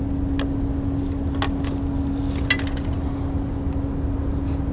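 Steady low background rumble with a constant mechanical hum, and three light clicks about a second apart in the first three seconds.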